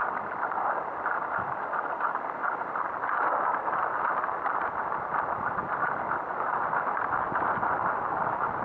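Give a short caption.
Mountain bike rolling over a rutted dirt track: a steady rattle of the bike with many small clicks and knocks from the bumps.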